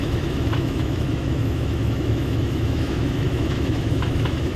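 Heavy goods truck's diesel engine and road noise heard from inside the cab while driving at a steady speed: a steady low rumble.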